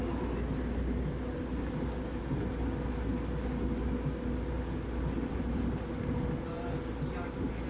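Inside a diesel passenger train carriage running at speed: a steady low rumble of wheels on rail with an even hum.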